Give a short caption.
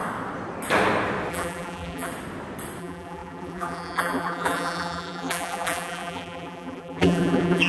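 Table tennis rallies: a celluloid ball clicking off rubber paddles and bouncing on the table in quick series of light, ringing pings, broken by short pauses between points. A few louder thuds stand out.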